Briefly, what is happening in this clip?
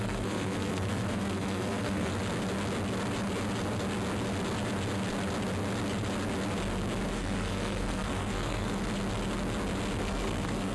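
Loud, heavily distorted noise blasted at full volume into Ventrilo voice chat as mic spam, a steady roar-like wall of sound that never drops in level.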